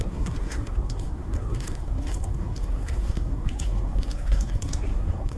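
Bouillon broth poured from a glass measuring cup, trickling and dripping onto roasted potatoes in a foil-lined pan, with small scattered ticks.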